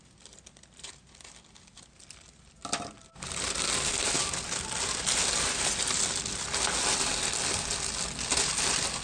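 Thin clear plastic bag crinkling loudly as it is pulled open and off a plush toy. It starts about three seconds in, after faint rustling.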